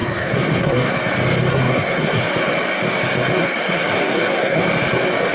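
Moulinex electric hand mixer running steadily at one speed, a constant high-pitched motor whine over the churning of its beaters in thick cake batter.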